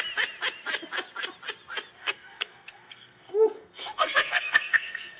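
A man laughing in a rapid string of short bursts. The laughter breaks off a little past the middle, then starts again.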